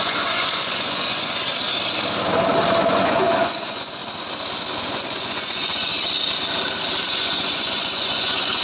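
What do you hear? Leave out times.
Large circular saw blade on a homemade engine-driven saw bench ripping a log lengthwise, the engine running steadily under load.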